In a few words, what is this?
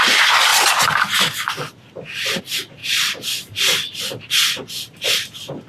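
pen on paper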